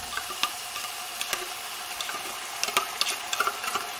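Beef strips with bell peppers and onions sizzling on a hot cast-iron grill platter: a steady hiss with scattered crackles and pops.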